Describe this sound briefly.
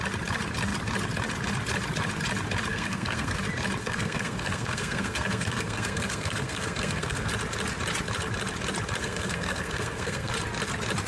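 A 1925 Lister Model A hopper-cooled single-cylinder stationary engine running steadily, with a fast mechanical clatter.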